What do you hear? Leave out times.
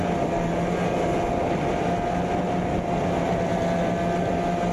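Arctic Cat Jag 440 snowmobile's two-stroke engine running steadily under way, its pitch rising and falling a little several times with the throttle.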